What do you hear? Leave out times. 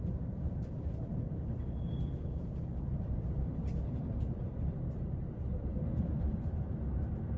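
Steady low rumble of a moving vehicle heard from inside.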